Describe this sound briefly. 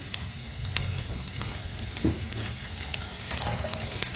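Sliced onions and green chilies sizzling steadily in hot oil with cumin and mustard seeds in a nonstick frying pan.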